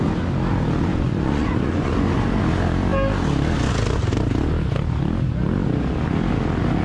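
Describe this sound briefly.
Dirt bike engines running and revving as riders pick their way through a rock garden, a loud, continuous din.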